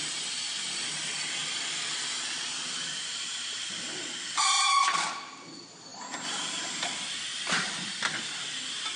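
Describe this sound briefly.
Pneumatic part loader of a Titan CNC roll-bending machine.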